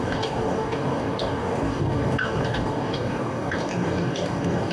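Batter-coated potato chops deep-frying in hot oil: a steady sizzle with scattered small pops and crackles, one louder pop about two and a half seconds in.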